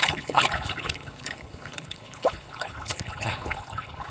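Sea water lapping and trickling against a small boat's hull, with a few light knocks and rubs while a fish is hauled in on a handline.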